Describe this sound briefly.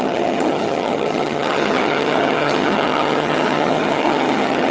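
Electric-powered stone oil chekku (ghani) running: the wooden pestle turning and grinding oilseeds in the stone mortar, making a steady mechanical running and grinding noise with a continuous hum from the drive.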